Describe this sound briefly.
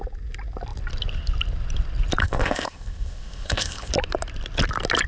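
Ocean water sloshing and gurgling against a handheld waterproof camera at the surface and underwater.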